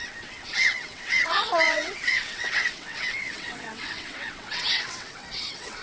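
A flock of gulls calling over water, short harsh cries repeating every half second or so.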